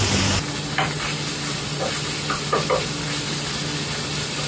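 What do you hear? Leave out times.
Ground beef sizzling in a hot frying pan as it is tipped in and stirred with a wooden spatula.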